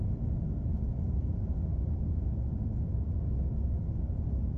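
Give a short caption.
Steady low rumble inside the cabin of an Airbus A330 airliner taxiing: jet engines at low thrust and the rolling of the gear, with no spool-up to takeoff power.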